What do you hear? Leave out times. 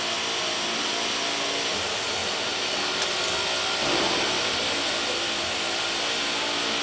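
Steady whirring hum and air noise of factory machinery on a production floor.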